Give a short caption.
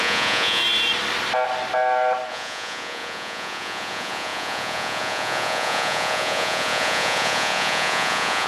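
Police water cannon truck working close by: a steady rushing noise of its engine and spray that swells and holds.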